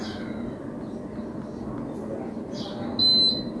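A split air conditioner's indoor unit gives one short, high beep a little over three seconds in, acknowledging a command from its remote control. Under it runs a faint, steady low background noise.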